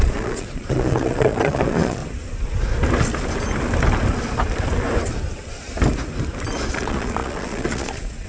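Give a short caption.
Downhill mountain bike ridden fast on a dry, dusty trail: wind rushing over the camera microphone, with tyres on loose dirt and the bike rattling and knocking over rough ground.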